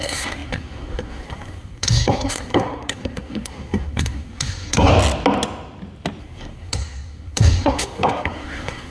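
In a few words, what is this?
ratchet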